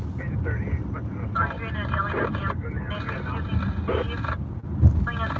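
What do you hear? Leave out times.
Car cabin noise while cruising on a freeway.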